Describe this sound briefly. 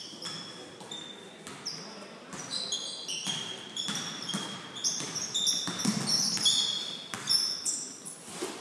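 Basketball game sounds on a hardwood gym floor: many short, high sneaker squeaks and a ball being dribbled, with players' and spectators' voices echoing in the gym.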